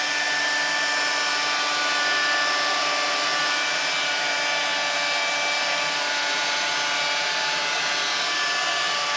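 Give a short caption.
Electric heat gun running steadily: the whine of its motor over the rush of its fan.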